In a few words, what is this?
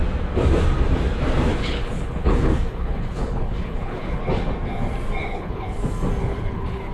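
electric train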